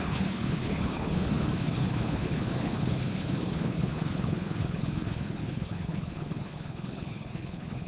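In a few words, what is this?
vehicle engine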